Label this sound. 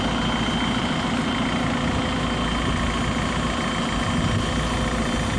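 backhoe loader engine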